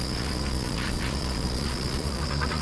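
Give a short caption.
Collared peccaries snuffling and chewing as they root for fallen figs.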